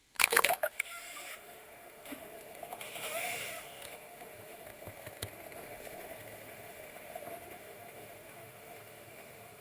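Sea water heard through a GoPro's waterproof housing: a loud splash about half a second in as the camera goes under, then a steady muffled underwater rush with a low hum and a few sharp clicks.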